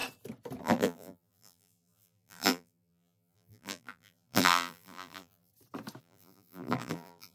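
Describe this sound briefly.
Uneven clinks, knocks and scrapes of solid wax slabs being handled and set into an electric melting pot, along with handling of its glass lid. The impacts come one at a time with short pauses between them.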